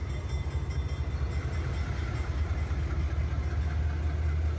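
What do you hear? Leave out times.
Two GE U20C diesel-electric locomotives hauling a loaded cement tank train past at low speed, their engines running with a deep steady drone.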